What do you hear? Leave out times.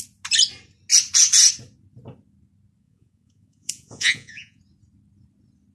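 A small bird chirping in short, scattered bursts, with light clicks and rustling of plastic LEGO bricks being handled.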